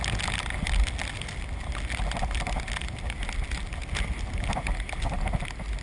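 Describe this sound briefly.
Recumbent trike rolling through snow: tyres crunching and hissing through the snow with many small clicks and knocks from the frame and drivetrain, over a steady low rumble of wind on the camera microphone.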